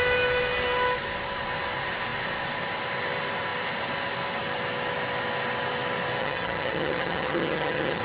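Steady whine and hiss of a running workshop electric motor, with a few light clinks near the end.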